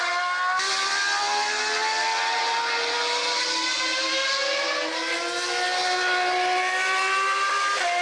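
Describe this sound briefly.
Formula 1 car's engine running at high revs, a high-pitched note that climbs steadily and drops back at each upshift, several times over.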